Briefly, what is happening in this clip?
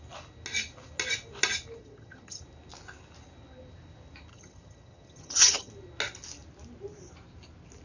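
Someone eating fried noodles and krupuk crackers: faint chewing with scattered sharp crunches and clicks.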